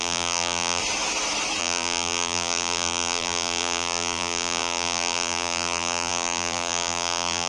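Fast-flowing river water rushing through rapids, a steady, even hiss-like rush.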